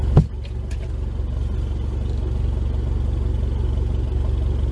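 Four-wheel-drive pickup's engine idling with a steady low rumble, heard from inside the cab, with a single thump about half a second in.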